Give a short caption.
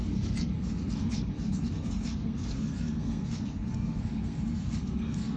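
Scalp scratching: a thin pointed tool scraping dandruff flakes off a flaky scalp in short, irregular strokes, over a steady low hum.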